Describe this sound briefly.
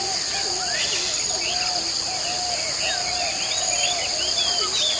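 Outdoor nature ambience: birds chirping and singing over a steady, high chirring of insects such as crickets.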